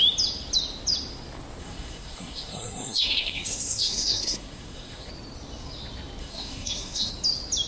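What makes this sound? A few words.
bird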